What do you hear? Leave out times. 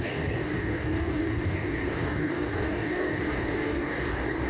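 London Northwestern Railway Class 350 Desiro electric multiple unit running past along the platform, a steady rumble of wheels on rail under the hum of its electric traction.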